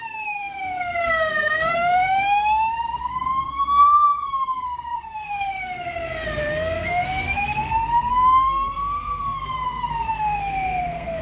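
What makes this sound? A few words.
siren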